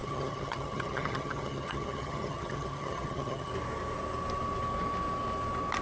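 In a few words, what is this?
plug connector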